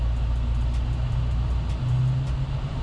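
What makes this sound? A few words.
truck engine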